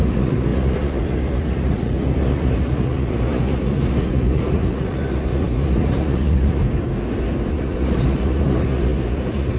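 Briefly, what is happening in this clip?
Freight train of autorack cars rolling past on the rails: a steady, low rolling noise of steel wheels on track that does not let up.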